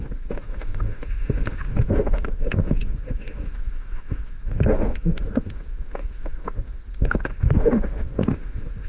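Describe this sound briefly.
Muffled underwater water movement on a submerged camera: irregular low rumbling surges and gurgles, with a few faint sharp clicks.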